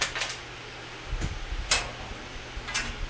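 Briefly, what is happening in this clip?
Steady hum of a workshop fan, with a few short sharp metallic clicks and several low thuds of metal and tools being handled.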